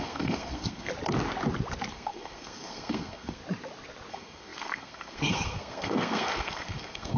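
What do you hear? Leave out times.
Irregular small knocks, clicks and light water splashes from kayak fishing on calm water.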